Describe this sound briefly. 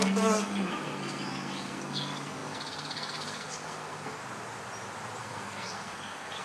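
Honeybees buzzing around open hive boxes, a steady hum of many bees.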